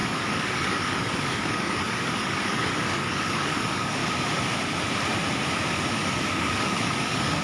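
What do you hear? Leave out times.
Muddy floodwater rushing and churning over a concrete weir in a steady loud roar: a river in flood, swollen by overnight rain.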